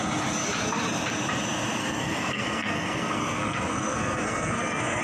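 Heavy machinery's diesel engine running steadily, with a faint steady whine over the rumble and a few light clicks.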